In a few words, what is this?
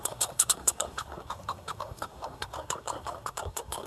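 squirrel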